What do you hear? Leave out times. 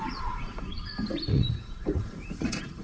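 Soft knocks and rustles as a small redfin perch on a lure is lifted aboard a boat and handled.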